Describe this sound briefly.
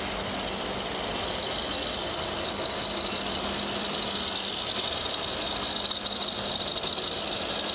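Radio-controlled model construction machinery running: a steady high electric motor and hydraulic pump whine over an engine-like rumble.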